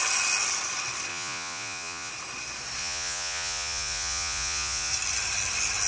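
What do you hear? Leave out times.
00 gauge model trains running on the layout.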